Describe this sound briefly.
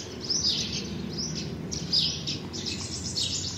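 Birds chirping.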